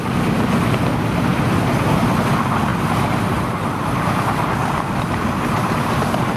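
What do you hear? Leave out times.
Riding on a miniature railway train hauled by a diesel locomotive: a steady rumble of the running train, with wind noise on the microphone.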